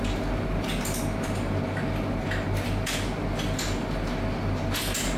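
Small clicks and rustles of a padlock and its plastic lockout tag being handled and fitted onto a steel lockout hasp, a handful of short sounds over a steady low hum.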